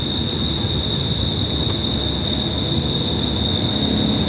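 Crickets chirping in a steady, high-pitched chorus, over a steady low rumble.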